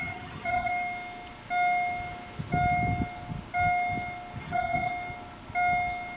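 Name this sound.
crossing bell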